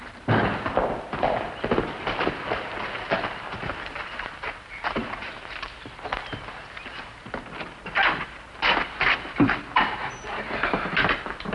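Horse hooves and footsteps on dirt: an uneven scatter of clops and thuds, thickest about a second in and again near the end.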